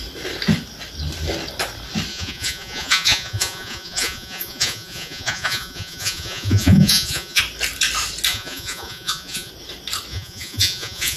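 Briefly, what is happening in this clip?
Pani puri (golgappa) being bitten and chewed: the crisp, hollow fried puri shells crunch, with many small crackles and clicks.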